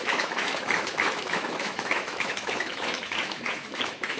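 A small group of people applauding, the clapping thinning out near the end.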